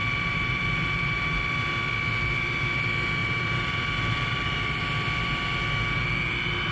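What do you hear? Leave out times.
Helicopter in flight, its engine and rotor noise loud and steady, with a constant high-pitched whine over it.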